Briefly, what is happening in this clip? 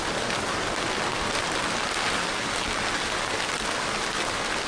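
Steady rain falling, with many single drops tapping close by.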